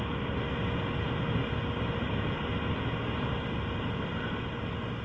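Steady hiss of a narrow-band audio line, with a faint steady hum tone underneath.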